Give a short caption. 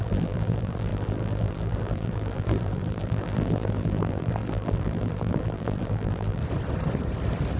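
Faired recumbent bike rolling on coarse asphalt at about 35 km/h: a steady low tyre rumble carried through the shell, with wind on the microphone and scattered small knocks and rattles.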